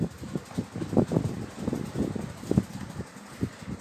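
Handling noise on a hand-held phone microphone: irregular low bumps and rumbles, several a second.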